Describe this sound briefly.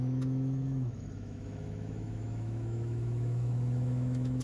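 5.9 Cummins inline-six turbo diesel in a Dodge Ram pulling hard under acceleration, heard from inside the cab; the engine note climbs and grows louder.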